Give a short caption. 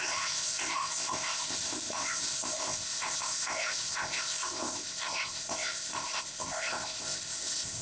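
Garlic and onion frying in hot oil with cumin and moong dal: a steady sizzle, with a spatula stirring and scraping the pan again and again.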